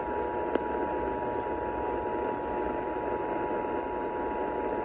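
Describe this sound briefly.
Emergency Alert System attention signal: two steady tones sounded together, played through a portable AM radio's speaker over hiss and static.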